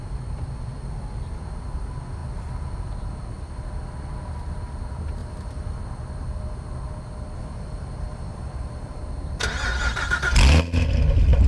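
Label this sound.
car engine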